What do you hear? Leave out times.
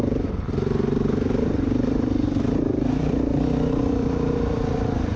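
Dirt bike engine running continuously under way, its pitch shifting up and down several times with the throttle.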